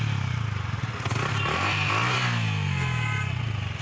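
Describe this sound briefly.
Yamaha MT-15's 155 cc single-cylinder engine through its stock exhaust, idling with a steady pulse.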